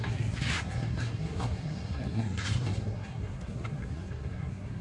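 Pot of barracuda fish soup with pechay leaves simmering on the stove: a steady low rumble with a few faint, scattered bubbling pops.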